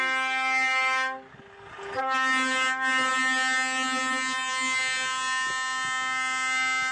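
A semi-truck's air horn sounding in long, steady blasts, broken by a short gap about one and a half seconds in and stopping near the end.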